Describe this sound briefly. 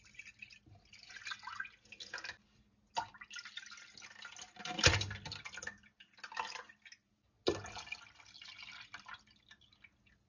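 Chicken broth, partly frozen and slushy, poured from plastic tubs into a stainless steel stock pot, splashing and trickling in several spurts with short pauses. A few sharp knocks stand out.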